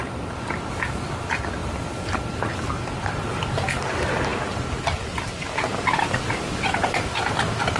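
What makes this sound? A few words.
dog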